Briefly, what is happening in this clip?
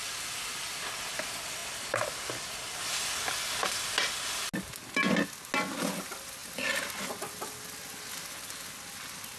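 Rice frying in a metal wok, sizzling steadily and gradually quieter, while a metal spatula stirs and scrapes it. The spatula knocks sharply against the wok now and then.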